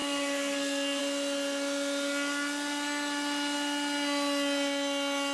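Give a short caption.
Table-mounted router spinning a panel-raising bit, its motor giving a steady high whine as a wooden door panel is fed through the cut.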